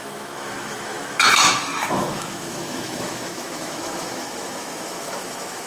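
Metal ladle clanking against an aluminium pressure cooker: a quick double clank about one and a half seconds in, then a softer knock, over a faint steady hiss.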